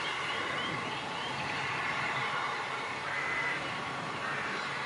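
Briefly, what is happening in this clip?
Low steady background noise with a few faint bird calls and chirps scattered through it.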